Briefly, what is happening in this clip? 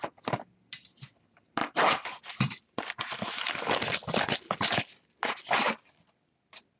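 Plastic shrink wrap being torn and crumpled off a sealed trading-card box.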